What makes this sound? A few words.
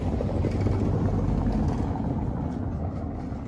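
vehicle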